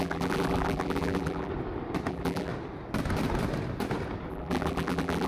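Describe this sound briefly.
Fireworks barrage.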